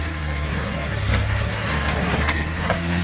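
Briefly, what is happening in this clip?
Land Rover Discovery's turbo-diesel engine running at low revs as the four-wheel-drive wades through a creek and crawls over rock, with water rushing and splashing around the wheels in the first part.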